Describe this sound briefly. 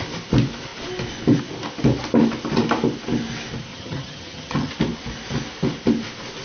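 A kitten scuffling with a hand on wooden floorboards: paws and claws scrabbling and knocking on the boards in flurries of short taps and scrapes.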